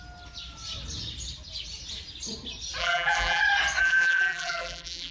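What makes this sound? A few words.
rooster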